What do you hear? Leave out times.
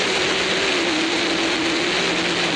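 Motorcycle engine running hard at road speed.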